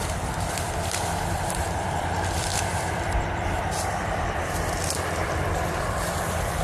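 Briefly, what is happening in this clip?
Weeds being pulled up by hand: scattered rustles and sharp clicks of plants being torn and handled, over a steady outdoor hum.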